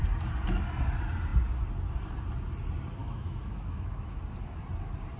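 Car interior noise while driving: a steady low rumble of engine and tyres heard from inside the cabin, easing off slightly towards the end.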